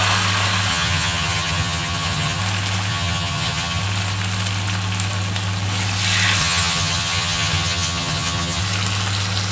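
Marinated seer fish (anjal) steaks sizzling as they fry in a shallow layer of hot oil. The sizzle starts as the first piece goes in and swells about six seconds in as a second piece is laid in, over a steady low hum.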